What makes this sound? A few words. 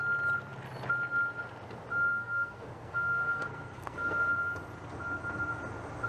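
reversing alarm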